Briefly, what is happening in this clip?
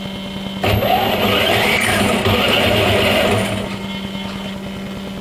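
Electric motor and drivetrain of an RC short-course truck revving with its wheels spinning in the air.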